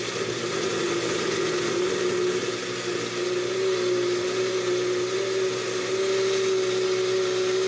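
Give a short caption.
Single-serve personal blender running steadily as it blends chopped ginger into coconut water, its motor whine creeping slightly higher in pitch as the mix liquefies.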